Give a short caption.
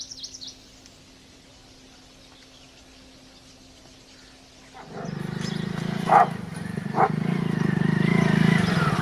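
A bird gives a quick run of high chirps.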